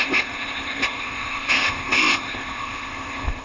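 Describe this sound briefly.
Dirt bike engine being ridden hard, its revs rising and falling over and over as the throttle is worked, with wind buffeting the microphone.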